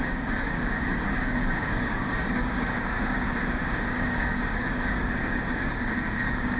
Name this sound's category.
Soundscapes > Nature